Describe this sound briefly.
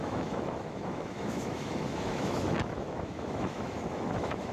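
Passenger train running along the line, heard from an open carriage window: a steady loud rush and rumble of wheels on rails and moving air, with an occasional sharp knock from the track.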